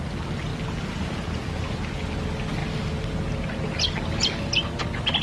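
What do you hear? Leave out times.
Birds calling.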